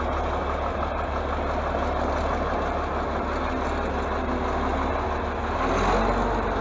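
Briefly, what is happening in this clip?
Diesel engine of an Atlas AB 1602 wheeled excavator running as the machine drives up, growing steadily louder.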